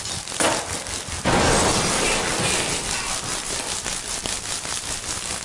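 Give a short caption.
Experimental noise composition.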